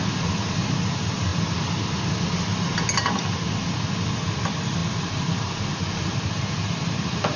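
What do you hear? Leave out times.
Sizzling of oil in a frying pan over a steady low hum.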